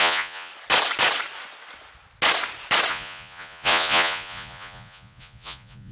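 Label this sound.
pistol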